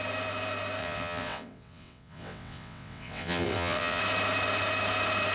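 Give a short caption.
Metal lathe running steadily with an even motor hum while turning a thin steel rod.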